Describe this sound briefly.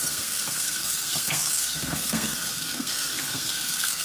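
Kitchen tap running a steady stream of water into a stainless steel sink and onto live rock crabs.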